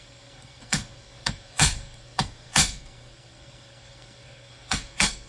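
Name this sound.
screwdriver tapping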